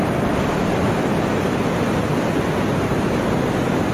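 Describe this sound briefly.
Ocean surf breaking and washing in, with wind rumbling on the microphone; the rumble and overall level jump up and down abruptly several times.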